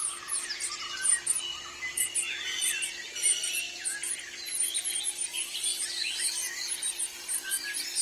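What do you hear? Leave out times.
Small birds chirping and calling busily in quick short notes, over a rapid high-pitched insect ticking and a faint steady hum.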